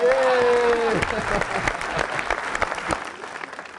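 Studio audience applauding, with a drawn-out exclamation from a voice over the first second or so. The clapping thins out toward the end.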